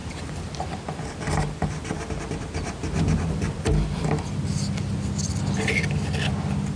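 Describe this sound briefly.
Wooden toothpicks being snipped off with a small cutter, and small plywood model parts being handled on a cutting mat: scattered sharp clicks and snips.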